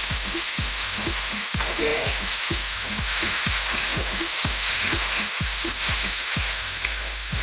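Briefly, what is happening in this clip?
Vegetables and dried shrimp sizzling hard in a hot oiled wok just after a splash of water goes in, with a wooden spatula scraping and tossing the food in rapid repeated strokes against the wok.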